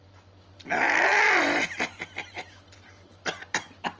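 A man lets out a loud, drawn-out throaty vocal sound about a second in, lasting about a second, its pitch rising and then falling. It is followed by small smacking and chewing clicks as he eats grilled catfish by hand.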